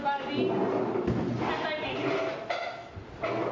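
A young woman speaking, with a single sharp thump about a second in.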